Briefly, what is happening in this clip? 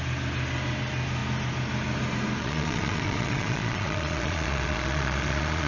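Massey Ferguson 1105 tractor's six-cylinder Perkins diesel idling with a steady low drone.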